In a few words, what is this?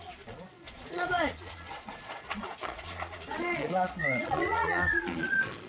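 voices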